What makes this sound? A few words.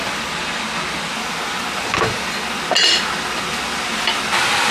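kitchen knife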